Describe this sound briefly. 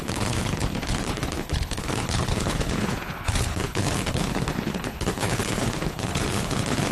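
Large fireworks display: a dense, irregular run of bangs and crackling from shells bursting overhead.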